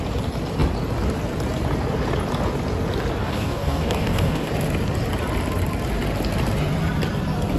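Street ambience with traffic: a steady wash of car and bus noise, faint voices near the end, and a single knock about half a second in.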